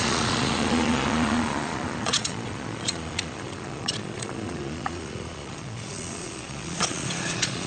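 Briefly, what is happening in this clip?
Sharp metallic clicks and knocks from a large steel pipe wrench gripping and slipping on the steel ram of a 32-ton bottle jack as it is unscrewed.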